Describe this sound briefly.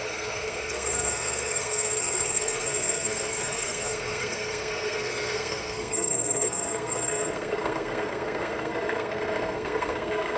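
Benchtop drill press running steadily as a DeWalt multi-step cobalt bit cuts into half-inch AR500 hardened steel plate under steady downward force.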